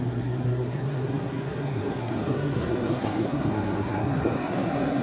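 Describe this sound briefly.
Trams running on their rails.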